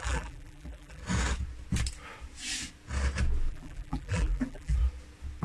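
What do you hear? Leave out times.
Hand-pushed carving chisel cutting linden wood along the edge of a leaf's vein: a run of short scraping, slicing strokes at irregular intervals.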